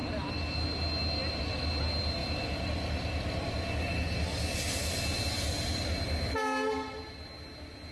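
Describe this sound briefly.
Train running with a steady low rumble.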